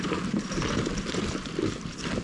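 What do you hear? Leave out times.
Boots and a snowboard crunching over packed snow.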